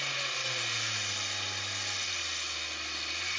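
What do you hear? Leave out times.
Komatsu WA350 wheel loader's diesel engine revving up and down several times as it drives and raises its loaded bucket.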